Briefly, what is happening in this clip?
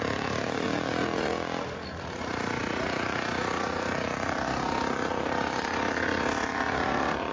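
1938 Scott Flying Squirrel's 596cc parallel-twin two-stroke engine running steadily, just started.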